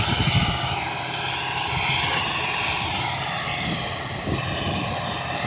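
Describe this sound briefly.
Combine harvester's diesel engine droning steadily as it harvests, its pitch wavering slightly.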